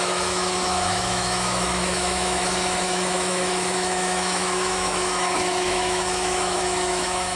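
Handheld electric fuel-transfer pump whirring steadily as it pumps diesel into a combine harvester's tank.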